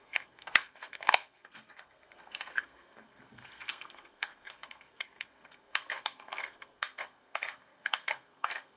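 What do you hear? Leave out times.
Quick, irregular plastic clicks and clatter from hands handling a plastic RC toy car: a screwdriver working the chassis screws and AA batteries pushed into the spring contacts of the battery compartment.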